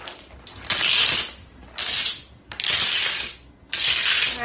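Domino tiles clattering against one another as hands rummage through a loose pile: four short bursts of clacking, about one a second.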